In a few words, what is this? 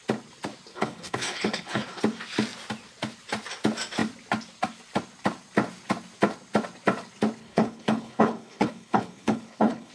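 chopping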